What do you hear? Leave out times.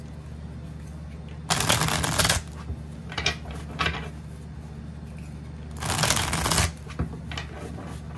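A deck of tarot cards being shuffled by hand.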